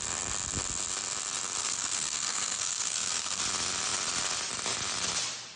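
Electric arc welding along a steel square-tube corner joint, laid over a tack in the middle of the joint. The arc starts abruptly, runs steadily, and stops about five seconds in.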